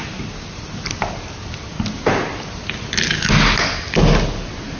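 Clear glue slime, just starting to thicken, being stirred with a spatula in a glass bowl and pulled up out of it. Soft stirring sounds at first, then louder squishes and sharp clicks between about three and four and a half seconds in.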